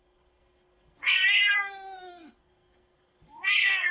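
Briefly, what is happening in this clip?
Recorded cat sound clips played back one after another from a cat-sounds soundboard app. They are mostly meows, about six in all.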